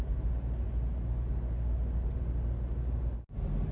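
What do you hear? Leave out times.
Steady road and engine drone inside a car cruising on an open highway.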